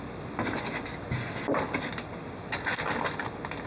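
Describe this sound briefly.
A foil hockey-card pack wrapper crinkling and crackling as it is handled and opened: a run of irregular small crackles.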